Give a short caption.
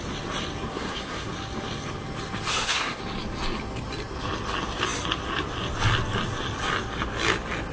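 Battery-powered handheld electric milk frother running, its small whisk spinning in creamer and whipping it into foam, with a couple of brief knocks.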